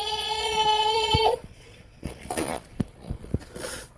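A baby crying: one long, steady wail that cuts off about one and a half seconds in, followed by a faint whimper and a few small clicks.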